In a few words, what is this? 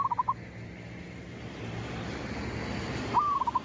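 zebra dove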